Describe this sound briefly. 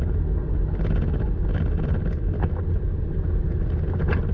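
Toyota Tacoma driving on a rough dirt trail.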